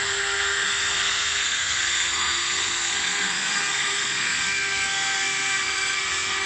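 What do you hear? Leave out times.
Home-built gantry CNC router machining a wood slab: the handheld router motor used as its spindle runs steadily at high speed while cutting. Several whining tones drift up and down in pitch as it runs.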